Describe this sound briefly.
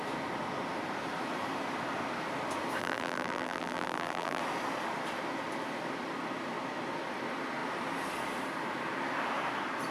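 Cabin noise inside a Düsseldorf Stadtbahn light-rail car running along the line.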